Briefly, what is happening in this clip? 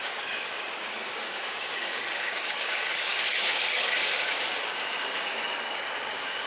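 Freight train of flatcars loaded with steel pipe rolling past.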